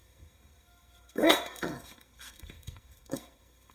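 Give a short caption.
Bichon frise puppy barking.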